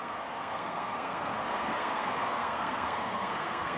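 Large football stadium crowd cheering steadily, a sustained roar of many voices after a made field goal.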